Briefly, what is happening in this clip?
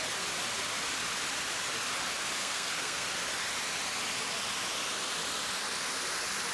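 Water pouring over the rim of the Fontana dell'Amenano's marble basin in a thin sheet and splashing down.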